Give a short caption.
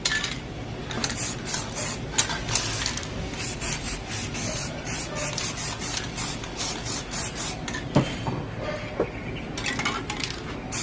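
Aerosol spray paint cans hissing in many short, quick bursts with brief gaps as paint is sprayed onto a board.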